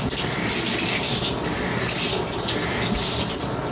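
Water running from a tap: an even hiss that wavers a little in loudness.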